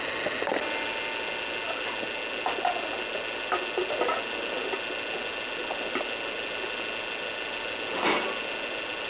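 Steady hiss with a faint high whine from the camcorder's own recording noise, broken by a few scattered sharp clicks and small knocks, the loudest about half a second in, and a short, wider knock about seven and a half seconds in.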